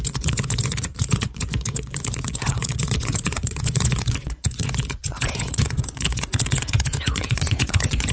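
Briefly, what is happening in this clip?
Close-miked ASMR whispering with a dense, rapid run of small clicks and rustles from quick hand movements at the microphone.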